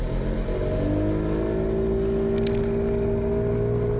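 Motorboat engine sound, a steady low rumble with a hum that rises slowly in pitch as if the boat is speeding up, and a brief crackle about two seconds in.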